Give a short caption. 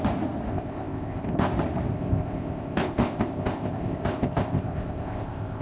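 Aerial fireworks going off.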